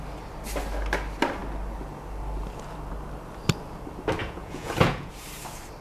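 A Creality LD-001 resin 3D printer being lifted and set down on a metal baking sheet: a string of knocks and clunks. The sharpest knock comes just before the middle and the loudest about four and a half seconds in.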